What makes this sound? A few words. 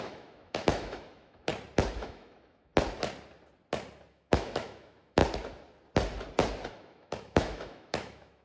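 firework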